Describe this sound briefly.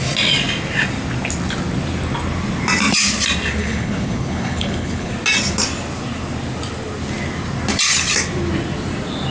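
Stainless steel spoon scraping and clinking against steel dishes as rice is scooped from a steel bowl onto a steel plate.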